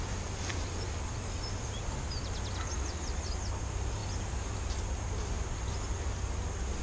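Honey bees buzzing around a frame lifted out of an open hive, over a steady low rumble, with a few quick high chirps from a bird about two to three seconds in.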